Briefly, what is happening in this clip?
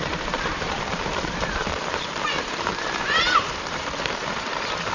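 Heavy rain falling in a steady hiss.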